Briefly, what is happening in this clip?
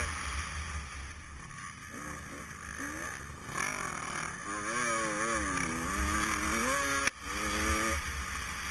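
Motocross dirt bike engine revving up and dropping back again and again as it is ridden hard around the track.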